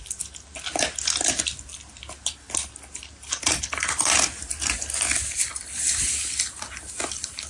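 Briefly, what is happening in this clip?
Black Shiba Inu eating its meal, with irregular chewing and crunching and a few louder bites scattered through.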